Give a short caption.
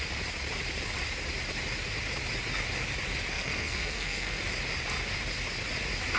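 Steady chorus of night insects such as crickets, an unbroken high-pitched chirring. A few faint clicks and knocks are scattered through it.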